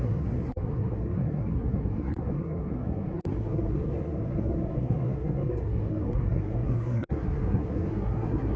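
Steady low road and engine drone inside a hatchback's cabin while it cruises at highway speed, broken by a few very brief dropouts where clips are joined.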